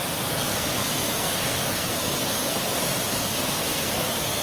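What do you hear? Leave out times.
A dam outlet discharging a high-pressure jet of water into a spray plume.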